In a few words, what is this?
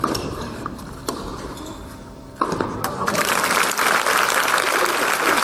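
tennis rally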